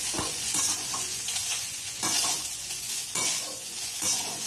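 Perforated steel spatula stirring and tossing rice with vegetables in a stainless-steel kadai over a light sizzle. The spatula scrapes and knocks against the pan about five times, irregularly.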